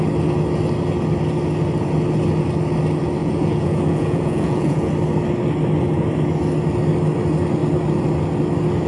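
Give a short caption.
Small 7.2-volt DC motors driving the fans of a homemade cardboard air conditioner, running with a steady hum and whir.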